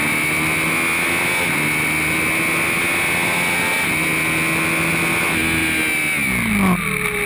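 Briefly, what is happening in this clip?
Sport motorcycle engine running at high revs.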